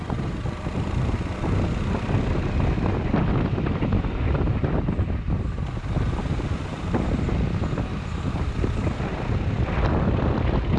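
Maxi scooter riding at low speed along a winding road, its engine and tyre noise under steady wind rumble on the microphone.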